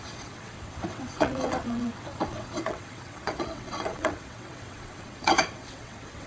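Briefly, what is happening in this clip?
Scattered light clinks and knocks of kitchenware being handled, in several small clusters, with a couple of short ringing tones, over a faint steady low hum.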